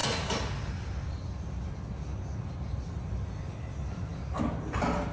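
Steady low rumble of gym room ambience. Two pairs of short, sharp sounds cut through it, one pair just after the start and one about four and a half seconds in.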